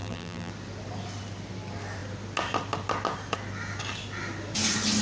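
A metal spoon tapped quickly about six times against a plastic bowl, knocking seasoning powder off onto the fries, each tap sharp with a slight ring. A short noisy burst follows near the end.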